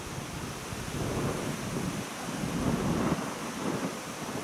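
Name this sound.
wind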